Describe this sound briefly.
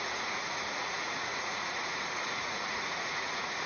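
CNC router spindle running steadily with its bit milling MDF: a loud, continuous high whine over cutting noise. A lower tone comes and goes several times as the machine moves the bit through the cut.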